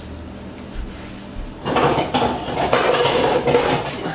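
A clink of the spatula set down at the start, then a pan of thick cheese sauce with ground beef and pasta at a boil, bubbling and popping with a dense crackle for the last couple of seconds.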